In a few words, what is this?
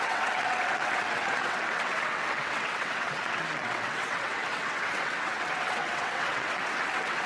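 applause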